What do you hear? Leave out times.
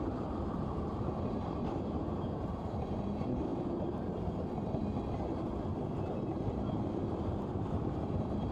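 Tank cars of a long freight train rolling past close by: steel wheels running on the rails, a steady loud rumble that neither builds nor fades.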